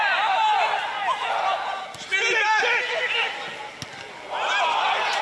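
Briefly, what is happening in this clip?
Footballers' shouts and calls on an open pitch: indistinct voices in irregular bursts, with a few short sharp thuds of the ball being kicked.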